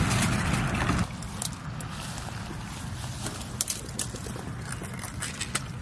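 Wind buffeting the microphone, which drops away about half a second in. After that come quieter, irregular small clicks and rustles of dry grass stems and twigs being brushed and stepped through.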